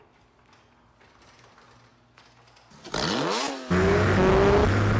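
A garage door opener runs faintly, then about three seconds in the flat-six of a black 2006 Porsche 911 Carrera (997.1) on its stock OEM exhaust comes in loud, accelerating hard with its pitch climbing steadily.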